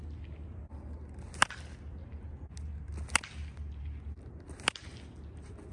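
A baseball bat cracking against pitched balls, four sharp hits in a row about one and a half seconds apart, over a low steady rumble.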